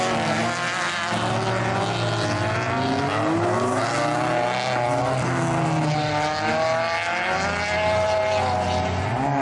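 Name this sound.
race car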